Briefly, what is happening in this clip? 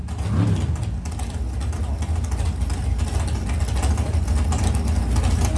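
Drag-race roadster's engine running at the starting line after its burnout.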